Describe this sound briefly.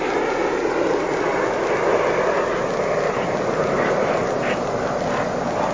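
Jet aircraft passing overhead.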